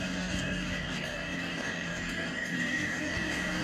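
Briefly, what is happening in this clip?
Motorcycle engine running at a steady cruise, heard from the rider's own bike with wind rushing over the camera microphone.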